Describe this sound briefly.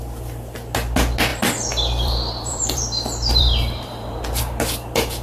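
Hands patting and tapping the face during a facial self-massage: a scattered run of light skin slaps and taps.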